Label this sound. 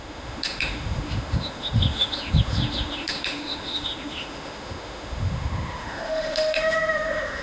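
clicker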